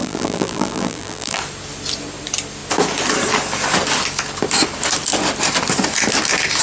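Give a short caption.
Scissors cutting through the packing tape on a cardboard shoebox, with the box being handled: irregular scratching, snipping and tape crinkling, with several sharp clicks and scrapes.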